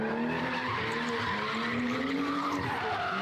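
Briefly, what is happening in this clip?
Drift car's engine held high in the revs, its pitch wavering up and down with the throttle, over a steady tyre squeal as the car slides.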